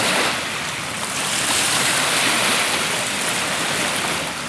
Ashbridges Bay Park, Toronto, ON, Canada - WLD 2018: Ashbridges Bay Park 1
Small beach with waves.